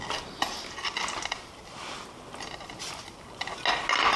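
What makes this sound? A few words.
hot steel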